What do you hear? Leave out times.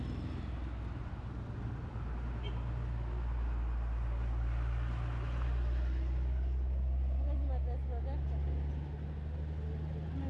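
Busy street traffic.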